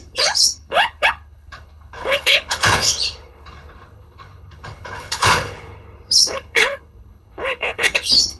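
Monk parakeet (Quaker parrot) calling in a string of short, quick rising chirps, broken by louder, harsh squawks about two and a half and five and a half seconds in.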